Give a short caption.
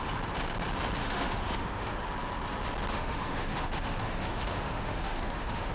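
A car driving over a rough, unpaved dirt and gravel road, heard from inside the cabin: a loud, steady rumble of tyres and engine, broken by frequent small knocks and rattles from the bumpy surface.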